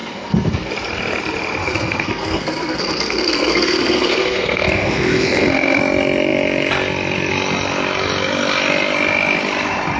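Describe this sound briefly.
Komatsu PC200 excavator's diesel engine running as the arm swings and digs.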